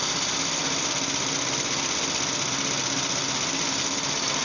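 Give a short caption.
Small gasoline engine of a Logmaster LM1 portable bandsaw mill running steadily at speed as the saw head travels along a log sawing boards, with a high whine from the band blade.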